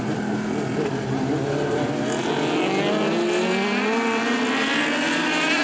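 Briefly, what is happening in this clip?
A pack of compact speedcars racing on a dirt oval, several engines running loud at high revs.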